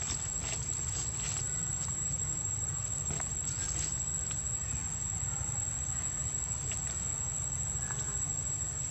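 Outdoor ambience: a steady high-pitched insect drone over a low, even rumble, with a few faint clicks and rustles scattered through.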